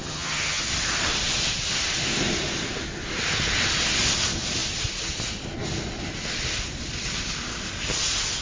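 Slow ASMR back-scratching: nails scratching in long, unhurried strokes, each a soft swell of hiss that rises and fades, several in a row.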